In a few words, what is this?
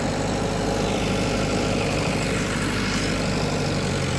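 engine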